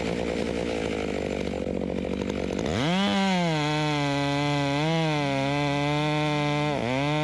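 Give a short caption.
Two-stroke chainsaw cutting the face notch into a large Douglas fir at full throttle, its pitch sagging and recovering under load.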